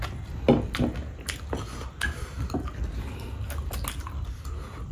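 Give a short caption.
Close-miked chewing and biting of food, with many small crunches and mouth clicks at irregular moments.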